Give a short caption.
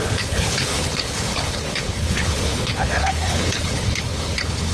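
Water gushing and churning up from a fire hydrant sheared off by a car, a steady rushing noise, with frequent sharp taps of the firefighters' metal bars striking the pavement as they probe for the shut-off.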